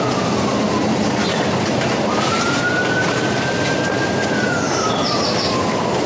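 A distant siren wailing: a single tone climbs quickly, holds, then slides slowly down, starting again every four or five seconds, over a steady low rumble. A few short high chirps come about five seconds in.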